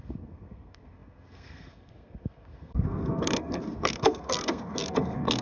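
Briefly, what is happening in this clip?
Ratchet wrench clicking on the front suspension bolts.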